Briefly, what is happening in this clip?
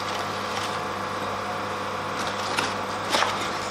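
A metal spoon scooping flour from a paper bag into a Pyrex glass measuring jug.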